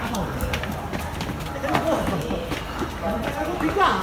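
Footsteps of several people climbing a staircase, with voices talking throughout.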